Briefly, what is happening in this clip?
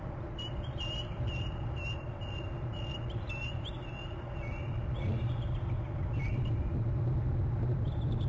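Bald eagle calling.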